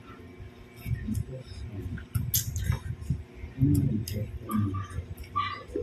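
Eating rice by hand: scattered small clicks and taps of fingers and food against a plate, with chewing and mouth sounds.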